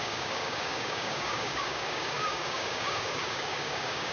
Waterfalls and rivers
Zoom H2n MS+ XY